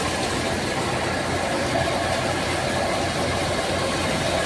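Tractor-driven thresher running steadily as it threshes guar (cluster beans), with a constant mechanical noise and low hum throughout.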